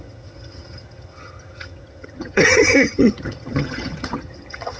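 Small wooden fishing boat's engine running at a faint, steady low hum. About two and a half seconds in comes a short, loud vocal outburst, a shout or grunt from the crew.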